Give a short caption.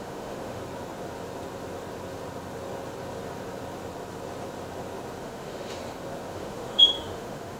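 Steady room hiss with a faint low hum.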